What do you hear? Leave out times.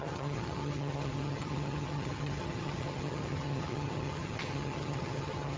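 Kimchi and tuna frying in a pan, a steady sizzle over a low hum, with scattered clicks as a spatula stirs and knocks against the pan.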